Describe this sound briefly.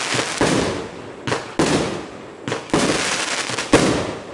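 A Block Buster 37-shot firework barrage cake firing shot after shot.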